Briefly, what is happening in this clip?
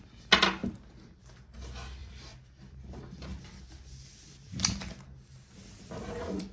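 Long thin wooden rolling pin (oklava) rolling out thin baklava dough on a wooden board: soft rolling noise with three sharp wooden knocks of the rod on the board.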